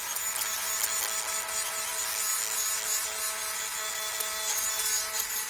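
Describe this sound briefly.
Dremel rotary tool running with a small wire-brush wheel against a rusty steel hinge, scrubbing off rust: a steady motor whine with the rasp of the bristles on metal.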